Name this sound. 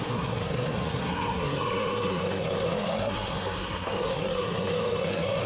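motorcycle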